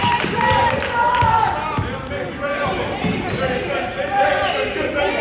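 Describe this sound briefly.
A basketball being dribbled on a hardwood gym court during play, in a large, echoing gym, with voices calling out over it.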